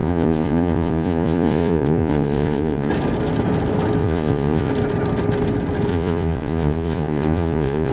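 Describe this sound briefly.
Cabin noise of an Airbus A320 taxiing after landing: a steady rumble from the engines and the ground roll, with a faint steady whine.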